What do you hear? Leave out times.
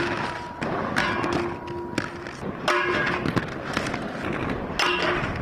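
A skateboard rolling, with a series of sharp clacks and short metallic rings as the board and trucks strike the ground.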